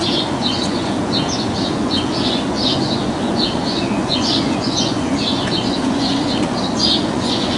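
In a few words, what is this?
bird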